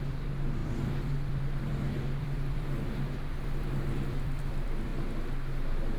Zhunan Township, Miaoli County - wind and Wind Turbines
Seaside bike lane, wind, Wind Turbines, Binaural recordings, Sony PCM D100+ Soundman OKM II